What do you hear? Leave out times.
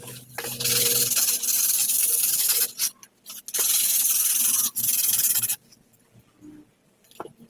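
A short, sharp plastic click.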